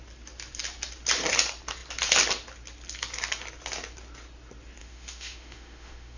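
Hockey trading cards and a foil pack wrapper handled by hand: loud crinkling rustles between about one and three seconds in, then softer ticks and rustles as the cards are sorted.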